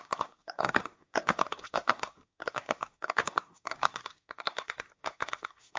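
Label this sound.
fingernail tapping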